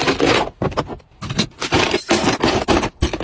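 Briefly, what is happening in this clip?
Irregular knocks and clatters of hard items being handled.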